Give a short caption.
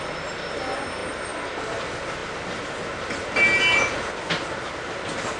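Inside a Volvo Olympian double-decker bus, the running engine and drivetrain drone with scattered body rattles.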